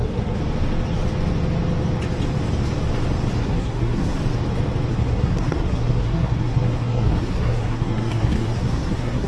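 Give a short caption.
Steady drone of a route bus's engine and tyres heard inside the cabin at the front while it drives along, with a strong low hum.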